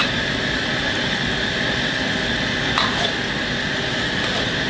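Gas wok burner running with a steady rushing noise under a wok of bubbling sauce. A metal ladle knocks against the wok about twice.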